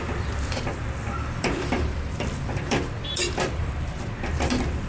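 Steel spoon stirring grated carrots in a steel kadhai, knocking and scraping against the pan in irregular sharp clicks, over a steady low hum.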